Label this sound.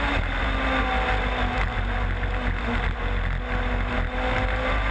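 race car engine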